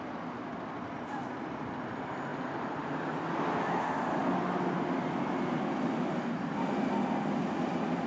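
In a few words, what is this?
fire engine siren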